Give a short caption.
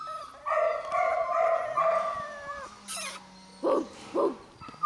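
Maltese puppies whining in drawn-out high cries.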